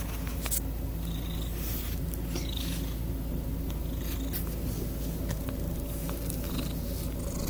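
Black-and-white cat purring steadily while being stroked, with a couple of soft clicks near the end.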